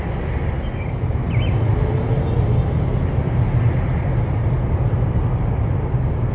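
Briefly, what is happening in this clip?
Outdoor ambience.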